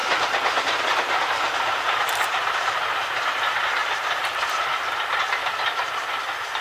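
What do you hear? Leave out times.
Steam locomotive hauling a train of passenger coaches past.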